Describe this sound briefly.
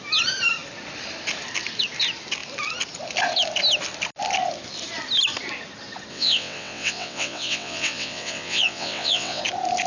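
A rooster pecking rice grains from a bare hand: quick, irregular beak taps and clicks, with low clucks now and then.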